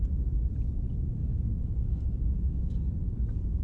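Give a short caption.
A steady low rumble, with a few faint light clicks.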